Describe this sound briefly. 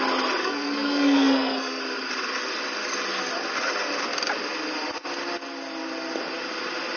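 Drill press running, its twist bit drilling through flat steel plate.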